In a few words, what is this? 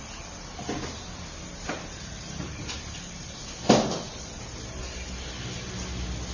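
clothes hangers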